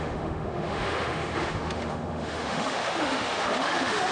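Steady drone of a distant motorboat engine on the lake, with wind on the microphone and small waves lapping at the shore.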